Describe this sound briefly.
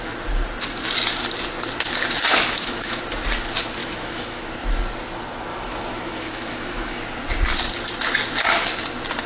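Foil trading-card pack wrappers crinkling and tearing open, with cards slid and handled between them, in short irregular bursts.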